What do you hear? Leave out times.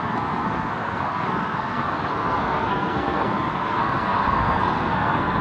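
Air Canada Express De Havilland Dash 8-400 turboprop passing low on approach, its engines and propellers droning.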